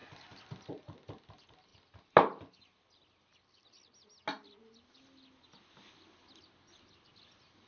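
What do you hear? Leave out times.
Knife slicing and chopping raw animal fat on a wooden cutting board.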